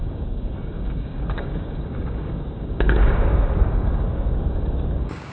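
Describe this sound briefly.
Thuds of a person vaulting over a wooden vaulting box and landing on a gym mat, over a low rumble.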